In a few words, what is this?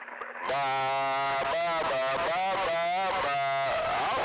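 CB radio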